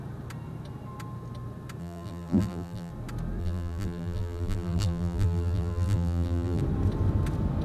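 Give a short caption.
Car heard from inside the cabin.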